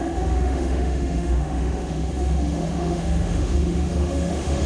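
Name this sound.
engine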